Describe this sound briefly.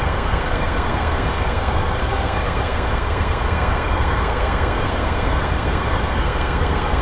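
Steady low rumble of airflow and engines inside the flight deck of an Airbus A330-900 airliner in flight.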